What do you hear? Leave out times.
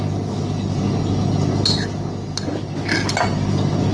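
Metal spoon scraping and clinking against a china plate and a glass bowl while toothpaste is scooped into a paste.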